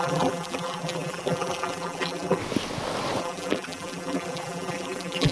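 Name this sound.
rake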